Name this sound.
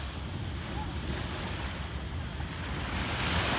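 ocean waves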